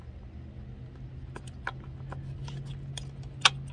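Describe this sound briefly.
Scattered sharp clicks and light taps of plastic and metal as fingers work a T-bolt into the foot of a roof-rack crossbar, trying to seat it in its mounting hole.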